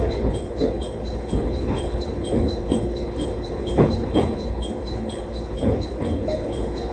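Train running slowly over jointed track and points, heard from inside the front cab: a steady low rumble with irregular wheel clacks.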